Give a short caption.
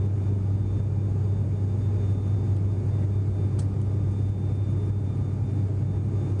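Steady low drone of a passenger plane in flight, engine and rushing-air noise heard inside the cabin.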